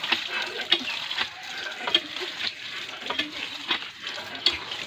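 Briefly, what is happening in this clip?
Metal lever hand pump on a water well being worked steadily.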